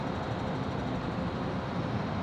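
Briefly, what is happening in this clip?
MTR M-Train electric multiple unit standing at an underground platform behind the screen doors, giving a steady rumble.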